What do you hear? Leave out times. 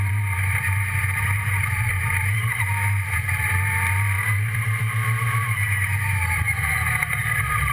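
Off-road buggy's engine running under way on a dirt track, its pitch rising and falling repeatedly as the throttle is worked, over a steady low drone.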